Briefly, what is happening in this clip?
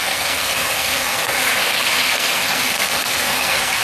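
Chicken livers and water spinach sizzling steadily in a hot metal wok during a stir-fry.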